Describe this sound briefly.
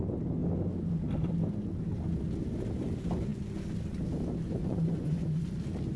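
Utility trailer being towed along a wet asphalt road, heard from a camera mounted on the trailer: steady tyre and road rumble with wind buffeting the microphone and a few light rattles.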